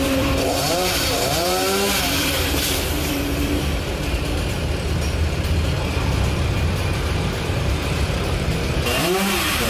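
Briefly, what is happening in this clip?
Two-stroke chainsaw engine revved up and down in short bursts.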